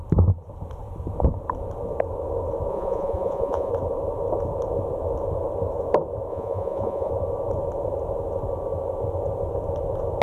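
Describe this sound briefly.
Muffled underwater noise heard through an action camera's waterproof housing.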